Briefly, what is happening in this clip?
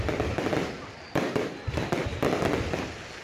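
Aerial firework shells bursting overhead.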